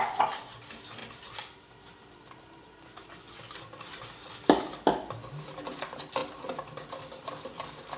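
Wire whisk beating pancake batter in a stainless steel bowl, its wires ticking and clinking quickly against the metal. There is a short lull about one and a half seconds in, and two sharp knocks about four and a half seconds in.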